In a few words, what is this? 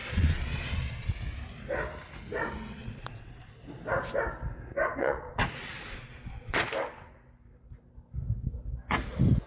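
roman candle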